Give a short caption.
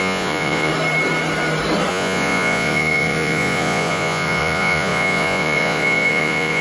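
Royal commercial upright vacuum cleaner running steadily while pushed over carpet, its motor giving a constant low hum with a steady high whine on top.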